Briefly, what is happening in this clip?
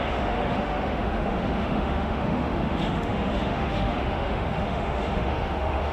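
Boeing 737-800's CFM56-7B jet engines running steadily at taxi power, an even hum and hiss.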